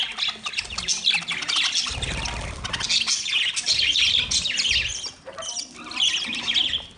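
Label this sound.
budgerigar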